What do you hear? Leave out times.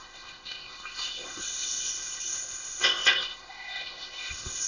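Small river fish frying in hot oil in a large iron karahi.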